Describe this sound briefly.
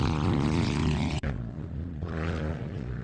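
Several small pit bike and dirt bike engines revving up and down as they race. Their pitches rise and fall with the throttle and gear changes, often overlapping.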